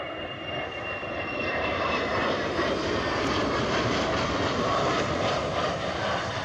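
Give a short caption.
F-16 fighter's single jet engine on landing approach.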